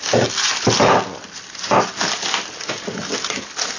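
Plastic cling film crinkling in irregular bursts as it is stretched and pressed by hand over a plastic tub.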